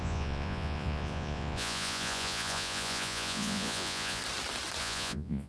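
Steady rain falling through forest trees, an even hiss of drops. The sound changes abruptly about one and a half seconds in, turning brighter, and near the end gives way to quieter, uneven low knocks.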